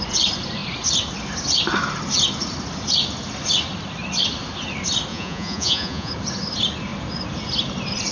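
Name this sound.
birds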